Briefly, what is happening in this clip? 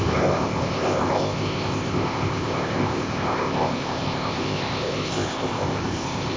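Jet airliner engines running steadily at taxi power, heard as a constant even rumble and hiss with no distinct events.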